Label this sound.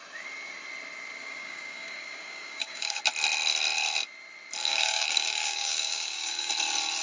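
wood lathe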